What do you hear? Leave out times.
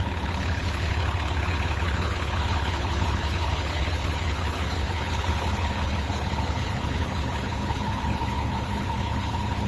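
Fire engine's diesel engine idling steadily, with a faint steady whine above the hum.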